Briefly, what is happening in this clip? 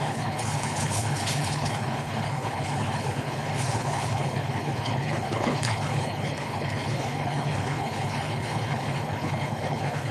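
Steady low machine hum, like a running motor, holding level throughout. Scattered light clicks and taps from hands handling food and wrappers on the counter.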